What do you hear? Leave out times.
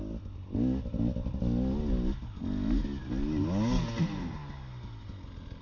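Fuel-injected two-stroke engine of a KTM EXC TPI dirt bike, heard from the rider's position, revving up and down over and over as the throttle is opened and closed.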